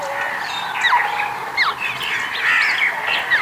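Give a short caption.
Many small birds chirping and twittering in the background.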